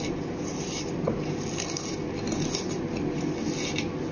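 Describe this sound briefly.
Fingers crushing and rubbing fried dried red chillies with salt against a glass bowl.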